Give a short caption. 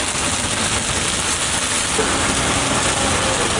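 Hot oil sizzling steadily in a wok around frying dried red chillies and green chillies.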